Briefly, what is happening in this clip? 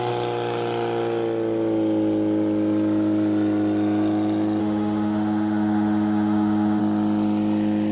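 Portable fire pump's engine run at full throttle.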